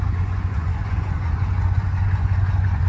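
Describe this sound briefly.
2010 Camaro SS's 6.2-litre V8 idling steadily through long-tube headers and a Borla ATAK cat-back exhaust, a deep, even idle.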